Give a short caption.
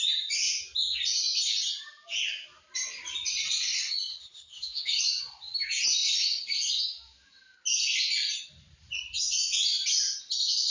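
A flock of lovebirds chattering: shrill, overlapping chirps in dense bursts with brief lulls.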